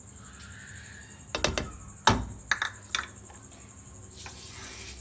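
Plastic measuring cup knocking against the pan as the last of the milk powder is tapped out: a cluster of sharp clicks, the loudest about two seconds in, with a soft hiss near the end.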